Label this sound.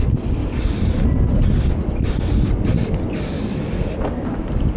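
spray can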